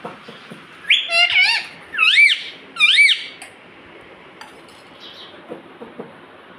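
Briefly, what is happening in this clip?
Rose-ringed (Indian ringneck) parakeet calling.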